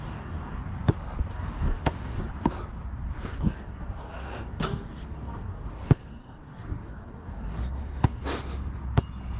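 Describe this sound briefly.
Molten BG3800 basketball bouncing on a hard outdoor court, sharp irregularly spaced bounces throughout.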